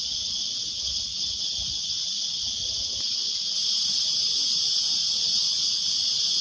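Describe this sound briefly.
Loud, unbroken high-pitched insect chorus, a steady shrill drone that holds level without pause.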